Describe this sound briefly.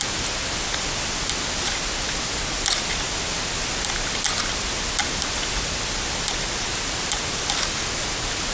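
Irregular sharp clicks, about fifteen scattered unevenly, over a steady hiss, picked up by a camera underwater.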